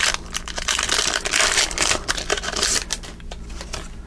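Foil wrapper of a Pokémon Shining Fates booster pack crinkling and tearing as it is peeled open by hand, in quick irregular crackles that thin out near the end.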